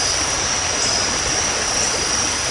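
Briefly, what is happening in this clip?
A dusk chorus of crickets: a steady high-pitched trill over a faint even hiss.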